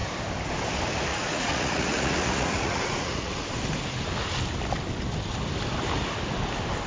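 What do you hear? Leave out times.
Small ocean waves breaking and washing up a sandy beach.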